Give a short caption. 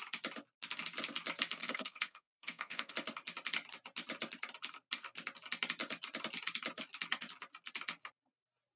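Rapid clicking like fast typing on a keyboard, in bursts broken by short pauses.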